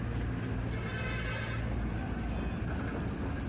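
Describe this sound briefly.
Kobelco hydraulic excavator's diesel engine running steadily as the machine digs and swings.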